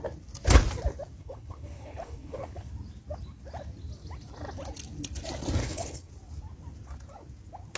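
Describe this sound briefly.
Spurfowl pecking and scratching at seed on a wooden stump and in a feeder: a run of light taps and scrabbling, with a few sharper knocks.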